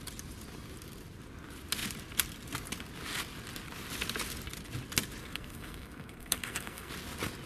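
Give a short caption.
Thin silver birch twigs being snapped and gathered, with irregular sharp snaps amid rustling of dry brush.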